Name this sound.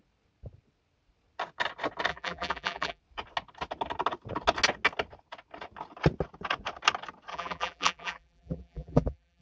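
power tool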